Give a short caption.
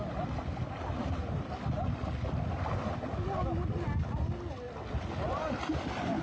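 Shallow, muddy water sloshing and splashing around elephants as they wade and bathe, in uneven surges.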